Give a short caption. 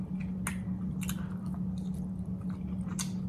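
Close-up chewing and mouth sounds of a person eating collard greens by hand: scattered sharp wet clicks and smacks over a steady low hum.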